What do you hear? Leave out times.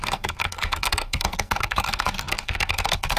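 Fast typing on a Logitech MX Mechanical keyboard with tactile quiet (brown) switches, giving deeper clicks.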